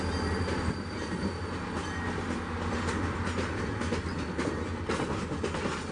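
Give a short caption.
Diesel locomotive approaching, its engine running with a steady low drone.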